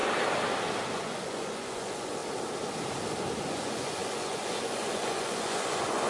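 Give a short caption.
Beach surf: waves breaking and washing in over a steady hiss of surf, the rush swelling and falling away several times.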